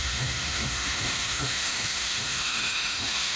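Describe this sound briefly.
NSW 36 class steam locomotive 3642 working hard as it gets under way.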